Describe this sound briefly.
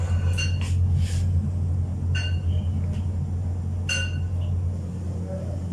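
An aluminium lid set down on an aluminium cooking pot, covering it to cook on dum.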